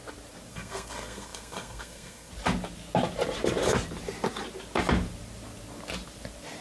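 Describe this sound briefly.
Handling noises from a cardboard trading-card box and the cards inside it. There are soft knocks and rubbing as the lid comes off.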